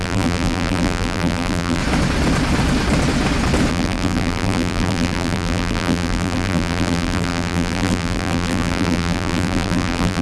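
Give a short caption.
Freshly built 1956 Ford F100's engine running at a steady idle, heard close to its twin exhaust tips under the truck.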